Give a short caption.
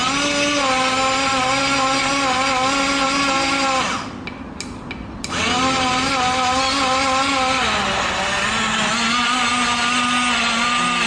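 Small motor of a rechargeable portable personal blender whining as it spins its blade through tomato and water.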